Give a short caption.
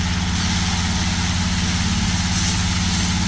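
Hot air balloon inflation fan running steadily, a constant engine hum as it blows cold air into the envelope during cold inflation.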